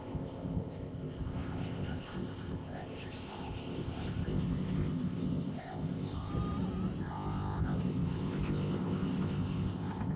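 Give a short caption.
Roller coaster train rolling along its track with a steady rumble that grows gradually louder, and riders' voices now and then over it.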